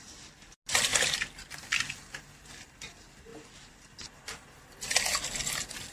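Handfuls of washed raw rice dropped into a large pot of boiling salted water, splashing as they go in, the start of parboiling rice for biryani. There is a splash about half a second in and a longer run of splashing about four and a half seconds in.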